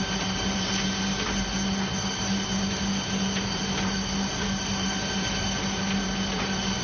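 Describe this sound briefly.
Bamboo strip colour-sorting machine running steadily: a constant low hum with a few high, steady whining tones over continuous light rattling and clicking.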